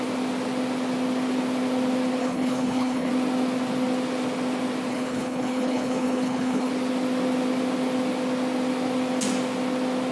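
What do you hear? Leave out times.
A welding machine hums steadily.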